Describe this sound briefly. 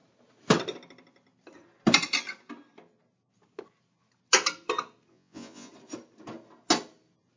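Parts of a commercial coffee brewer being handled as it is readied for brewing.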